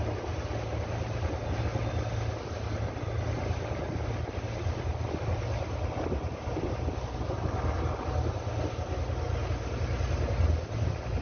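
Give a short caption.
A boat's engine runs steadily as the boat moves along the river, a constant low hum under wind and water noise.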